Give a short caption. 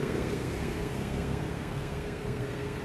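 City traffic noise with motorbikes and cars going by.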